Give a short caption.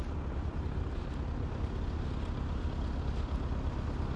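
Steady low engine rumble.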